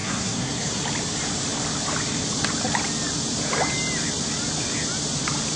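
Small waves lapping gently at a muddy lake shoreline under a steady faint hiss, with a few short, faint chirps and ticks scattered through.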